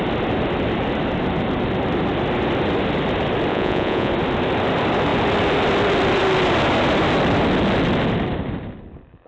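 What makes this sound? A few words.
wind noise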